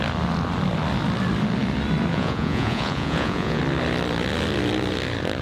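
Motocross bike engines revving hard as the bikes race past, pitch rising and falling with the throttle and gear changes.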